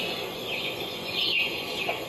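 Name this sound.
electric motor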